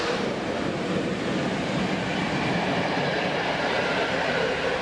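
Freight wagons of a coal train rolling past at speed, a steady rumble and hiss of steel wheels on the rails, as the rear section of the ET42 electric locomotive goes by at the start.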